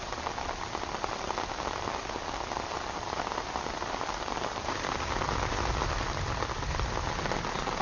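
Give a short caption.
Steady monsoon rain falling on garden plants and leaves, with a few louder single drips.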